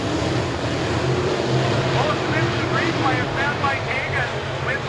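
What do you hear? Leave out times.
A pack of IMCA Modified dirt-track race cars racing, their V8 engines running at full throttle together, with many short rises and falls in pitch as the cars accelerate and lift through the corners and pass by.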